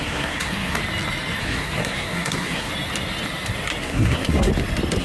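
Pink Barbie Cadillac Escalade ride-on toy car driving, its small electric motor whining steadily as the plastic wheels roll on asphalt, with scattered light clicks. From about four seconds in, loud irregular low rumbles come over it.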